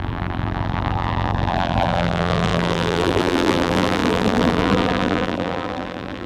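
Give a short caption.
Helicopter rotor and engine sound fading away.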